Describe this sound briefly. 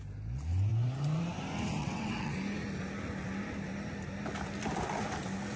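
Chevrolet Colorado pickup's engine revved hard under load.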